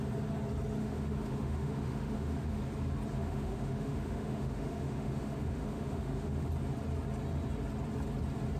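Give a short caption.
A steady mechanical hum, like a running appliance, holding a constant low drone with several fixed tones and no change in pitch or level.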